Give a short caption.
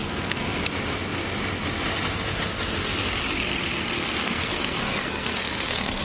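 Several Honda Cadet karts' small single-cylinder four-stroke engines buzzing at racing revs as a pack goes past.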